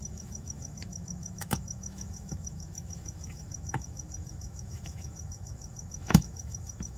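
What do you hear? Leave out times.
Crickets chirping in a steady high trill over a low hum, with a few sharp clicks.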